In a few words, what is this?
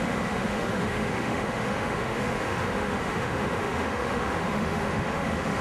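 car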